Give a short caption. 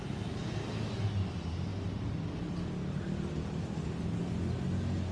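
Steady low rumble of a Boeing 737-800's CFM56 jet engines as the airliner flies over on its climb-out.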